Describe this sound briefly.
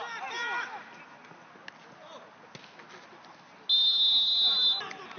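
Players shouting during a five-a-side football game.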